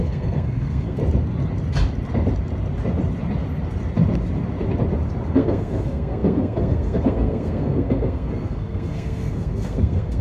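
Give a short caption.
N700A Shinkansen train running, heard from inside the passenger car: a steady low rumble of wheels and running gear on the track.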